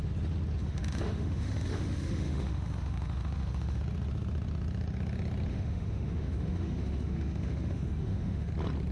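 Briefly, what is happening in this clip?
Motorcycle engines running loud and steady as a column of motorcycles rides off, with the rider's own bike closest, and engine revs rising and falling as they shift and pick up speed.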